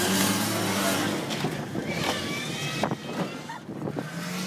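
Demolition derby car's engine running and revving, heard from inside the cabin, with a couple of short knocks.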